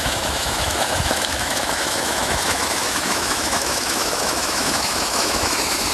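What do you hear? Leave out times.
Water gushing steadily from an irrigation pump outlet and rushing along a dirt channel.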